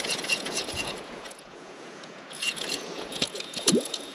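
Movement noise from an angler on a wet, grassy lake edge: irregular crackles and squelches, in two bursts, over the first second and again from about two and a half to four seconds in.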